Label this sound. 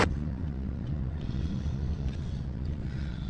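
car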